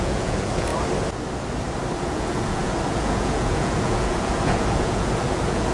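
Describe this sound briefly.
Interior running noise of the Amtrak Coast Starlight rolling at speed: a steady rumble of wheels on rail with a few sharp knocks.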